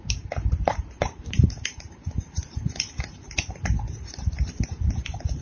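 A metal fork whisking cake batter in a ceramic mug, clicking against the inside of the mug in quick, irregular strokes, with dull low knocks underneath.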